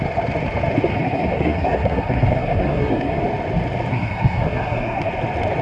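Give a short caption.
Muffled underwater sound: a steady rush of water with several louder bursts of bubbling.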